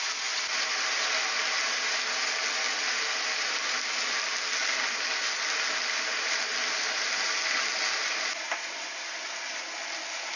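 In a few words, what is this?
frying food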